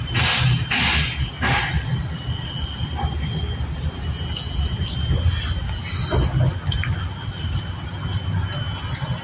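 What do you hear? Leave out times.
Insects buzzing in one steady, high-pitched tone, over a faint low hum.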